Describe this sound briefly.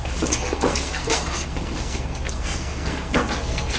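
Eating sounds: chewing, with small clicks of a fork and chopsticks against the dishes, over a steady low hum.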